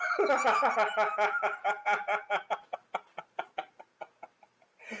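A man laughing hard: a long run of quick pulsed laughs that grow fainter and further apart and die out about four seconds in.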